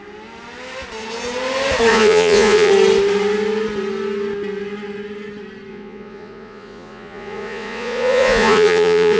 Jacksons Ln, Scarborough, UK - Gold Cup 2020 ...
Gold Cup 2020 ... 600 odd Qualifying ... Memorial Out ... dpas bag MixPre3 ...